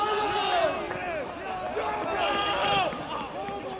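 Several voices shouting and cheering together over each other, celebrating a goal just scored in a football match. The cheering is loudest at the start, swells again with high-pitched yells about two to three seconds in, then dies down.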